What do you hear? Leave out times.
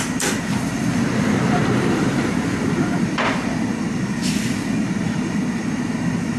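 Curtains drawn back by a pull cord.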